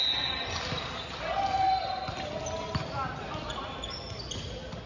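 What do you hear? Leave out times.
Indoor volleyball play in a large, echoing hall: indistinct players' calls and chatter, sharp smacks of the ball being served and hit, and several short high squeaks of shoes on the hardwood court.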